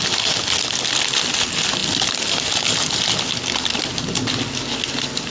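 Thin plastic bag crinkling as a hand rummages through the candy inside it: a dense run of rustles and crackles that thins out near the end.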